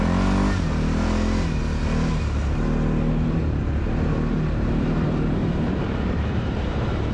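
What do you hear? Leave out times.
ATV engine running under changing throttle, its pitch rising and falling repeatedly as it revs up and eases off.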